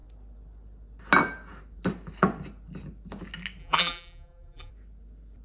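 Kitchen clatter of tableware and glass bottles being handled on a countertop: a handful of sharp knocks and clinks over about three seconds, the loudest near the start and the end, some with a short ring.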